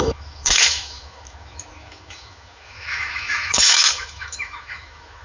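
Air rifle shooting at steel knockdown field targets: two sharp cracks about three seconds apart, each with a short ringing tail.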